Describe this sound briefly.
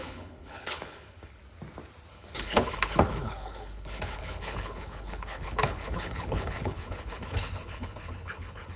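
Hardwood tenon rubbing and scraping in its mortise as a tight mortise-and-tenon door joint is worked apart and pushed back together, with scattered sharp knocks and creaks.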